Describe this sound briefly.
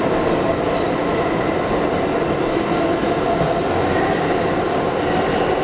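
R160 subway train running at speed through a tunnel, heard from inside the lead car.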